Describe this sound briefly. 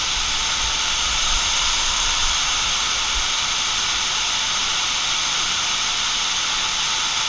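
Big Bradley Falls pouring over a rock face: a steady rushing hiss of falling water.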